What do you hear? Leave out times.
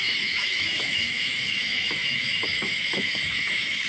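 Night chorus of crickets and other insects trilling steadily, with a few faint knocks.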